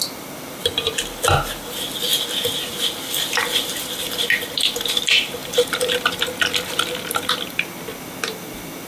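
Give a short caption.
Wire whisk ticking and clinking against a glass jug as egg yolks are beaten with sugar.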